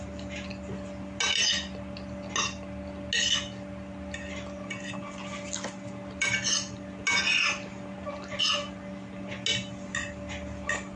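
A metal fork scraping and clinking against a ceramic plate as instant noodles are twirled and picked up. The sounds come in short, irregular bursts over a faint steady hum.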